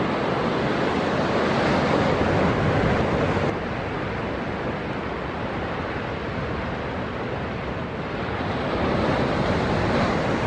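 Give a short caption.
Rough sea surging against limestone cliffs and through the bufones, coastal blowholes driven by the swell to jet spray with a hoarse rushing roar, heard as one continuous loud noise. Wind buffets the microphone.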